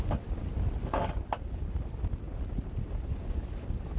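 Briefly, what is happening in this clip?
Wind buffeting the microphone on a 49er skiff under sail, with water rushing along the hull.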